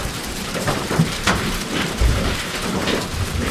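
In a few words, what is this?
rain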